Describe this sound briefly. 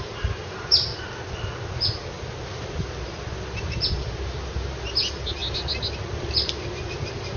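Lesser goldfinches calling.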